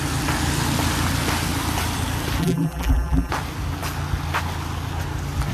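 Road traffic: a vehicle engine humming steadily close by under a loud hiss of tyre and road noise, with a few sharp clicks along the way.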